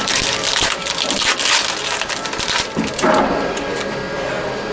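A trading card pack wrapper being torn open and crinkled in the hands, a dense crackling that dies away after about three and a half seconds.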